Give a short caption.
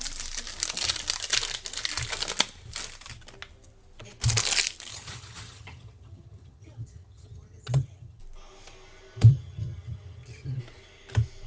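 The wrapper of a pack of trading cards being torn open and crinkled, in two stretches of crackling noise.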